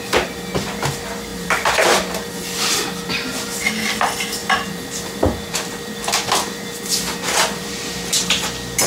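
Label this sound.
household objects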